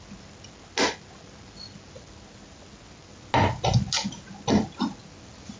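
Sharp clicks and light knocks of circuit boards and plastic frame parts being pressed together by hand: a single click about half a second in, then a quick run of clicks and taps in the middle, and a few more near the end.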